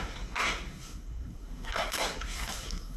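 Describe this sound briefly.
Plastic toy guns being handled: rustle and clatter as they are shifted on the pile and a toy revolver is picked up.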